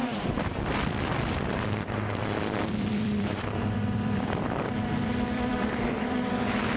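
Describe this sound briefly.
Quadcopter drone's electric motors and propellers whining steadily, heard close from the camera on the drone itself.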